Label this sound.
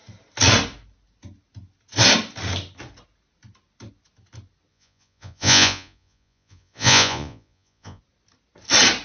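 paint scraper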